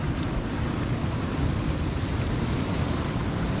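Ocean surf breaking and washing over rocks, a steady rush of water.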